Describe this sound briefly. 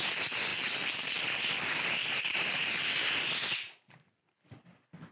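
A compressed-air blow gun on a coiled air hose blows in two long hissing blasts.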